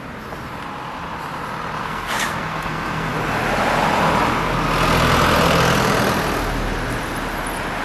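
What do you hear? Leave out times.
Road traffic: several cars pass one after another, each a swell of tyre and engine noise that rises and fades.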